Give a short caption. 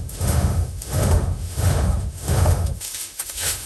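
Hand-worked clay pot bellows blowing air into a charcoal-fired clay furnace.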